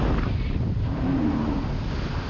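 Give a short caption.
Jet ski engine running under varying throttle, its pitch rising and falling as the rider speeds up, backs off and turns, with water spray hissing off the hull. Wind buffets the arm-mounted microphone.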